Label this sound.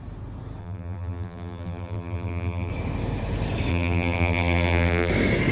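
vehicle engine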